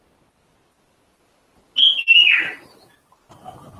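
A short, loud, high-pitched chirp-like whistle about two seconds in, in two parts, the second sliding down in pitch, followed by faint low rustling.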